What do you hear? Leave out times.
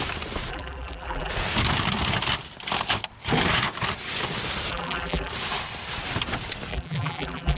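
Plastic bags and bubble wrap crinkling and rustling nonstop as rubbish is rummaged through by hand, with cardboard being shifted and a few sharp knocks.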